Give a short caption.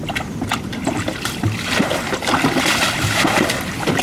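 Muddy ditch water sloshing and splashing.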